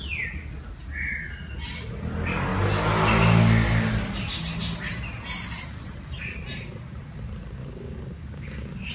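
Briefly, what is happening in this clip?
Cats meowing in scattered, separate calls.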